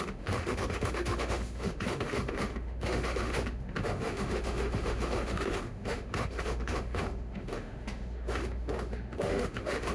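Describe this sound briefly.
Silicone spatula scraping and pressing passion fruit pulp and seeds through a metal mesh strainer, in continuous scratchy rubbing strokes with a few short pauses and occasional sharp taps.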